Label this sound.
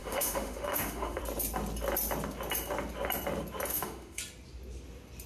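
grinding stone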